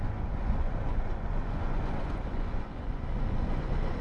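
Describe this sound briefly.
KTM 390 Adventure's single-cylinder engine running steadily under way, mixed with wind and tyre noise on a gravel road.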